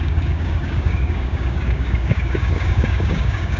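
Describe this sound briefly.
GE B23-7 diesel locomotive with its V12 engine running as it pulls freight cars slowly toward and past, getting louder as it draws near. A bell dings at a slow, steady pace.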